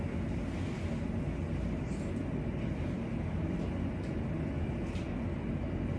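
Steady low rumble of room noise, with a few faint clicks.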